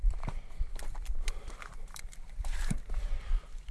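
Handling and movement noise: scattered clicks and light knocks over a low rumble as the tape measure is moved into place against the gel block.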